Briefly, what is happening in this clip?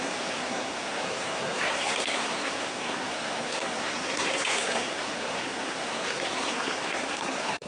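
Shallow rocky stream running steadily, with a few short splashes from hands working in the water.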